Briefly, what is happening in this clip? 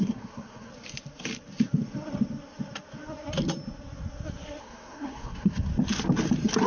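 Honeybees buzzing around an opened hive in a steady hum. Wooden hive frames and boxes click and knock as they are handled.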